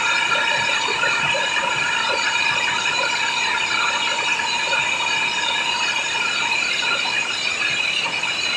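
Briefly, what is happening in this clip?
Many strings of Chinese firecrackers going off at once in a continuous rapid crackle.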